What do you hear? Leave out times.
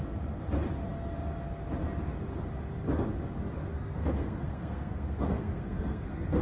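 Nankai 8300 series electric train running, with the whine of its Hitachi SiC VVVF inverter-driven traction motors slowly rising in pitch as the train gathers speed. Rumble of the wheels on the rails.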